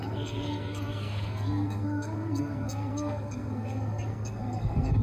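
Birds calling, in faint wavering calls, over a steady low hum. Loud low thumps on the microphone in the last second.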